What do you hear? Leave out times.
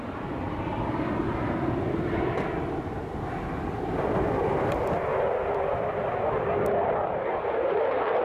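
Twin turbofan engines of a Mitsubishi F-15J fighter jet (IHI-built Pratt & Whitney F100s) running hard during display manoeuvres.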